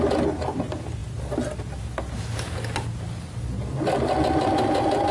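Baby Lock domestic sewing machine stitching a seam in short runs: the hum and quick, even ticking of the needle stop about half a second in and start again about four seconds in.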